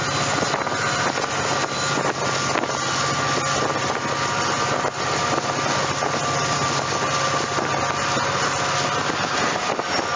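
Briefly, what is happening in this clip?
GM GT22CW diesel-electric locomotive running steadily, a continuous low engine drone with a steady whine above it, and wind on the microphone.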